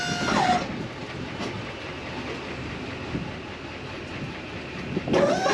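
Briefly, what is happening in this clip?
BOSS DXT V-plow's electric-hydraulic pump whining in bursts as the plow is worked through a function check.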